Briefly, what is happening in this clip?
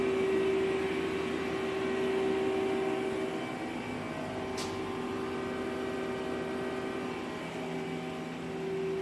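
Mazak Quick Turn Nexus 200 CNC lathe running under power, its spindle turning at about 1470 RPM: a steady machine hum made of several steady tones.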